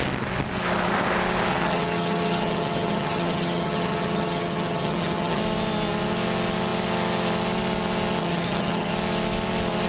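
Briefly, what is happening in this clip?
DJI Phantom 2 quadcopter's four motors and propellers buzzing, heard from right under the rotors.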